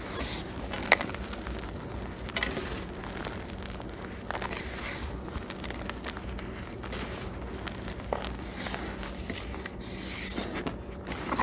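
Hands squeezing and kneading crushed dyed gym chalk mixed with holi powder: soft crunches and powdery rustles at irregular intervals, with a sharp click about a second in.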